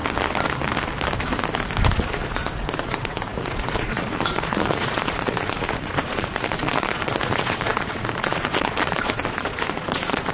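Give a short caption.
Steady rain falling on wet cobblestone streets and nearby surfaces, an even patter with many scattered drips and drops.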